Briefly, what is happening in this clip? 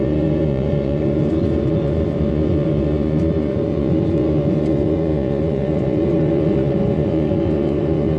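Jet airliner's engines at takeoff power, heard from inside the cabin: a loud, steady rush with a steady hum of several tones.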